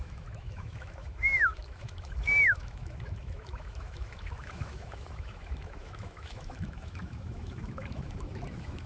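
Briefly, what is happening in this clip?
River water running steadily.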